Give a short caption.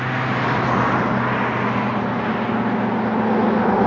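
Federal Signal 2001-130 outdoor warning siren sounding the attack signal.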